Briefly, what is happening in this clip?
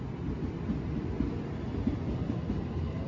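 IR Ishikawa Railway 521 series two-car electric train pulling away and passing close by, its wheels rumbling on the rails and growing louder.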